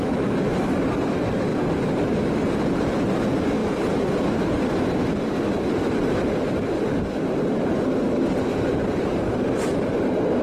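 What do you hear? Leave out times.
PKP Intercity TLK passenger train running on the rails, heard from aboard a coach: a steady rumble of wheels on track.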